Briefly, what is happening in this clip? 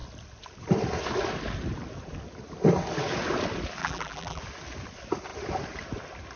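Ocean waves breaking on a sandy beach.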